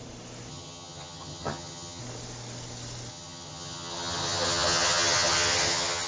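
Food sizzling in hot skillets, with the sizzle swelling to its loudest for a few seconds near the middle as hot chicken broth is poured onto toasted orzo, then easing off. There is a faint click twice.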